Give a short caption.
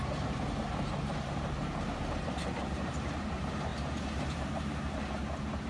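Bulldozer's diesel engine running steadily under load, with scattered metallic clanks and knocks.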